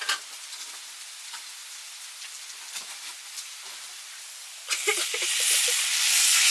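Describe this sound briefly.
Food frying: a faint sizzle with a few utensil knocks.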